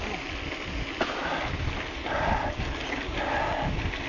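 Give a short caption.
Mountain bike ridden hard over rough ground: wind rumble on the action camera, with rattling knocks and clicks from the bike over bumps.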